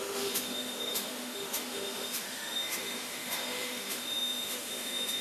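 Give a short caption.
Paper tube factory machinery running.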